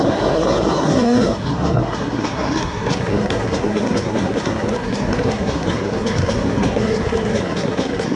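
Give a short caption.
Off-road dirt bike engine, heard from on board the bike, revving up and easing off again and again over a rough muddy trail.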